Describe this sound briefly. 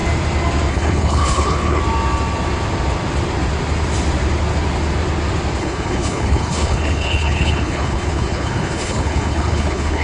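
CC201 diesel-electric locomotive idling with a steady low rumble.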